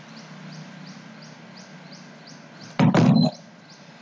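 A loud knock about three seconds in: a few quick strikes within half a second. Under it, a low steady hum and a faint, even ticking about four times a second.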